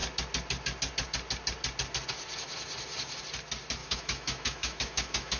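Foam ink duster dabbed rapidly on card to blend in Distress ink: a fast, even patter of soft taps, about eight a second.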